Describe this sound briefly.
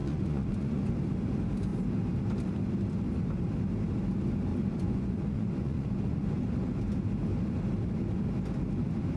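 Steady low rumble of engine and airflow noise heard inside the cabin of a Boeing 737-800 on its landing approach, its CFM56-7B engines running and flaps extended.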